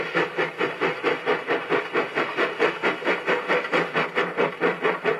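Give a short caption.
NSWGR 50 class 2-8-0 steam locomotive No. 5069 working its train.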